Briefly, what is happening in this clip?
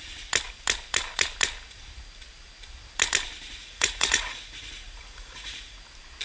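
Paintball marker firing in quick bursts.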